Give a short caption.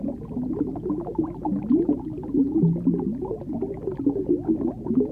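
Muffled underwater sound picked up by a submerged camera: a continuous low burbling and gurgling of moving water with irregular swells, dull and with little treble.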